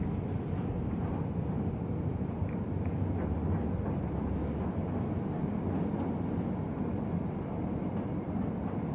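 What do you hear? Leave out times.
Passenger train coaches rolling slowly across a steel lattice-truss railway bridge, under a slow-speed limit for track work: a steady, loud rumble of steel wheels on the rails and bridge, with faint occasional clicks.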